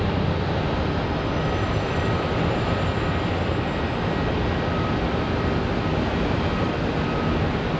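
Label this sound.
jet airliner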